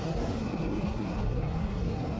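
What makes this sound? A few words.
jet engine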